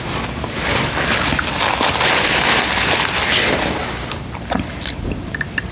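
Close-miked chewing of a mouthful of food, with soft wet mouth sounds that swell in the middle and a few short sharp clicks near the end.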